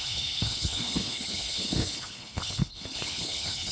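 Lego Technic small angular motors driving a miniature 4x4 buggy through its gear train, a steady high-pitched whine broken by a few clicks. The builder thinks the motors are overheating.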